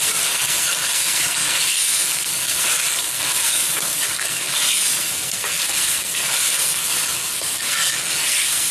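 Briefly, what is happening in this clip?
Chopped bitter gourd and tomato paste sizzling in hot oil in a metal wok, stirred with a spatula in repeated strokes.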